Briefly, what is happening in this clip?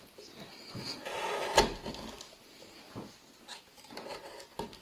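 Hand-forged swan neck gouge cutting a round hollow in a wooden board: dry scraping cuts in bursts as shavings curl up.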